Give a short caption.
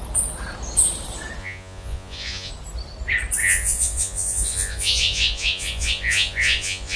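Wild birds chirping and calling, many short high notes.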